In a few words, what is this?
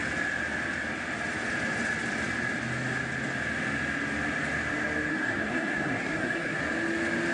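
diesel locomotive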